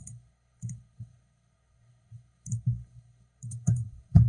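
A dozen or so light clicks and soft knocks at irregular intervals, with a quick cluster and the loudest click near the end.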